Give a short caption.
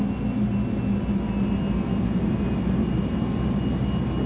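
Electric train running, heard from inside the car.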